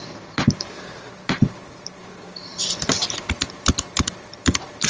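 Computer mouse and keyboard clicks: a scattered run of short, sharp single clicks, some in quick pairs, coming more often in the second half.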